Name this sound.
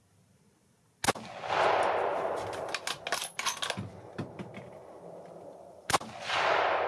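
rifle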